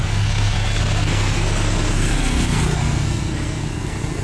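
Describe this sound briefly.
Road traffic: a light truck drives past.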